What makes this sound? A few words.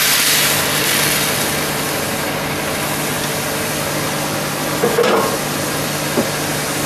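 frying pan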